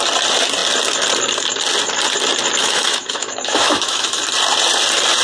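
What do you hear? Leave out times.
Crinkly plastic packaging crackling and rustling without letup as hands work open a clear outer bag of wrapped Oreo cookie packs, with a few brief pauses.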